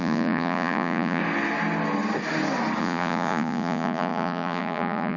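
Race car engines running, a steady engine note with a short falling pitch about two seconds in.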